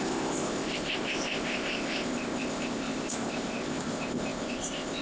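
Steady rush of river water flowing, with a brief run of faint bird chirps about a second in and a couple of faint sharp ticks.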